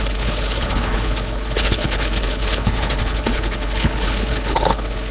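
Tissue dampened with isopropyl alcohol rubbing over the plastic housing of a Fein MultiMaster multitool: faint rustling and scrubbing with small handling clicks, and a short squeak about four and a half seconds in.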